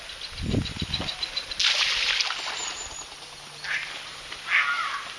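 Ducks on a canal give a few short quacks in the second half, over a hiss of water and a low rumble about half a second in.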